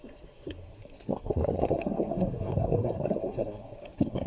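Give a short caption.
Scuba regulator exhaust.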